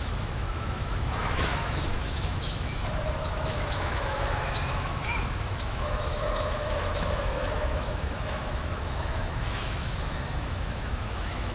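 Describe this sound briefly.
Outdoor ambience.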